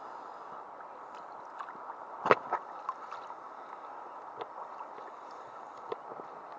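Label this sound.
water lapping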